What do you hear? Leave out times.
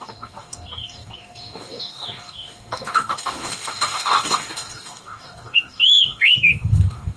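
Oriental magpie-robin singing: several loud bursts of clear, rising and falling whistled notes with pauses between them.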